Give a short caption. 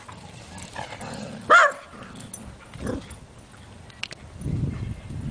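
Dog barking during play.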